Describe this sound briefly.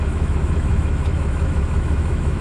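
An engine idling steadily, a low, even drone.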